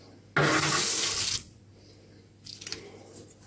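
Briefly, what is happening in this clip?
Metal spoon scraping baked zucchini slices across a parchment-lined baking tray and clinking on a plate.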